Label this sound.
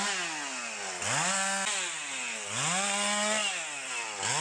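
chainsaw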